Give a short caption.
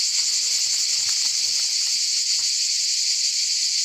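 Steady, high-pitched drone of an insect chorus, unbroken and loud, with faint scattered clicks underneath.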